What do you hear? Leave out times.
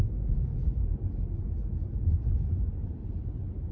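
Car driving, heard from inside the cabin: a steady low rumble of engine and tyres on the road.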